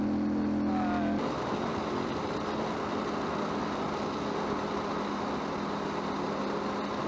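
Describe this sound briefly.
Stock 224 cc single-cylinder go-kart engine running flat out at wide-open throttle during a speed run.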